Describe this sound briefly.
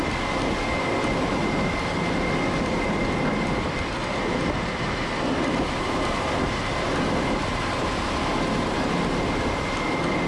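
M936A2 five-ton military wrecker driving at a steady speed, heard from inside the cab: its diesel engine runs evenly under the rumble of road and drivetrain noise, with a faint thin steady whine above it.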